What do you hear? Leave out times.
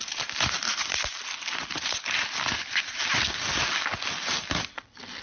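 Bubble wrap crinkling and crackling, with foam packing peanuts rustling, as a wrapped bottle is lifted out of a shipping box.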